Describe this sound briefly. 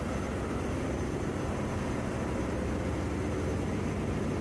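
Wärtsilä 6L20 six-cylinder medium-speed diesel auxiliary engine (generator set) running steadily at about 900 rpm, a loud, unbroken engine-room din.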